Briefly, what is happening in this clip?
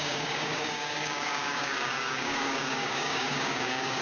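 A pack of winged 270 micro sprint cars racing on a dirt track, their engines running loud and hard together in a steady, dense drone.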